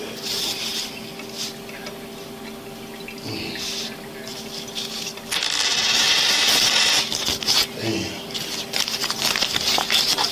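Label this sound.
handling noise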